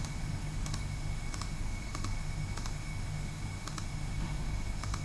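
Computer mouse clicking, about eight short, light clicks spaced roughly half a second to a second apart, some heard as a quick double click, over a faint steady room hum.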